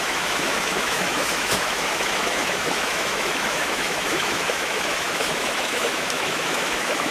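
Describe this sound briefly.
Shallow stream rushing over rocks, a steady running-water hiss that steps louder and softer a few times.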